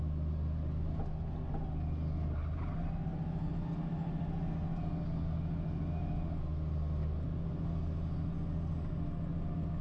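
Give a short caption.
Caterpillar 938G wheel loader's diesel engine running as it pushes snow, its pitch stepping up and down with the load. A faint whine rises and falls a few times, and there are a few sharp clicks.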